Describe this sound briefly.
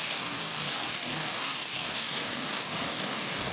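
Off-road dirt bike engines running amid a loud, steady rush of noise.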